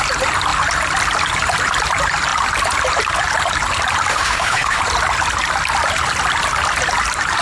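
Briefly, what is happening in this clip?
Running water flowing steadily, a light, hissing babble of many small splashes and bubbles with little deep rumble.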